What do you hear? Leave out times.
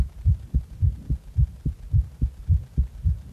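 A human heartbeat recorded close up: steady, regular low thumps. It is the heart after drinking an energy drink in the bath and pressing on the chest.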